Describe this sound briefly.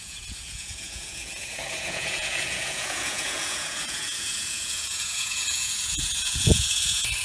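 Hornby clockwork tinplate trains running on 0 gauge track, the wound-up spring motor whirring and the wheels rattling over the rails.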